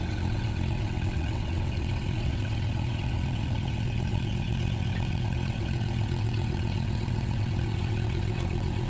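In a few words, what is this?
car engine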